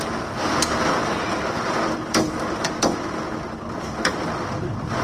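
Torrential thunderstorm rain hissing steadily, with several sharp, irregular knocks of hailstones striking close by, the loudest about two seconds in.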